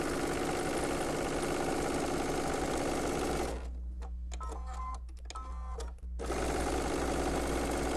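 Sewing machine stitching a seam through pieced quilt fabric in two runs, stopping for about two and a half seconds about three and a half seconds in, then running again and stopping near the end.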